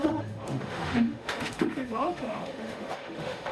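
Several voices talking over one another, with a few sharp knocks and scrapes of tablet-arm classroom chairs and desks as people get up and shift them, the clearest knocks about a second in and near the end.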